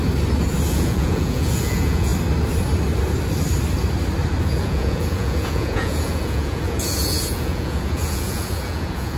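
A train running on the rails: a steady low rumble of wheels and cars, easing slightly near the end.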